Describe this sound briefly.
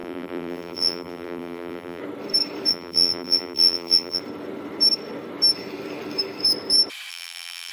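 TSB 20 bench lathe running steadily while turning bronze.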